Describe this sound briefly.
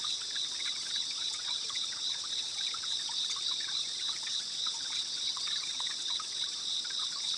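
Water trickling and running in a small forest stream, with a steady chorus of insects pulsing rapidly at a high pitch above it.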